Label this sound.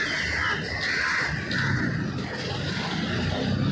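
crow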